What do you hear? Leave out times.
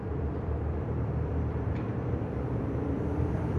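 Hitachinaka Seaside Railway two-car diesel railcar set (KiHa 37100 and KiHa 3710) approaching and passing close by.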